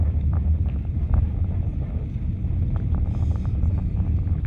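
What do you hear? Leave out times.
Airbus A320 cabin noise heard from a window seat on approach to landing: a steady low rumble of the engines and airflow.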